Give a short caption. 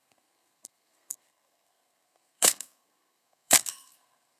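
Customized Tippmann A5 paintball marker with a home-made silencer firing single shots.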